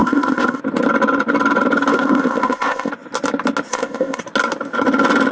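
Sped-up handling noise of a steel Krinkov muzzle device being threaded onto an airsoft AK's barrel: scattered sharp metal clicks and knocks over a steady droning hum.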